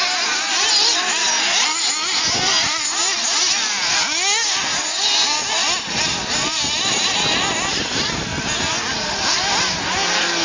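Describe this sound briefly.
Several small nitro engines of 1/8-scale radio-controlled off-road buggies racing. Their high-pitched whines overlap and rise and fall as the cars accelerate and slow around the track.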